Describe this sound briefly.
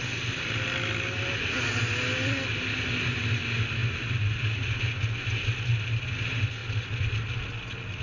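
Quad bike engine revving up and down repeatedly as it is ridden along, with a steady wind hiss over the microphone.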